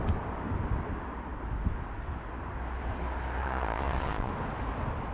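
Steady outdoor background noise in a suburban garden: a low rumble with a hiss over it, swelling a little around the middle.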